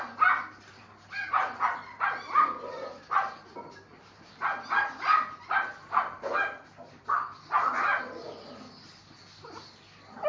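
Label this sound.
dog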